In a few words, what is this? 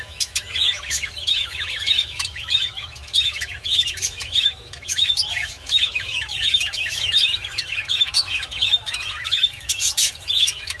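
budgerigar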